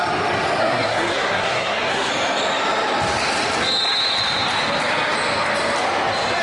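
Basketball gym during a game: a basketball bouncing on the hardwood floor, with chatter from players and spectators over the hall's echo. A short high whistle sounds about four seconds in.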